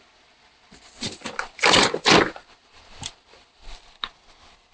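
Cardboard boxes being handled and shifted by hand, with dry scraping and rustling in a few short bursts, the loudest two about two seconds in.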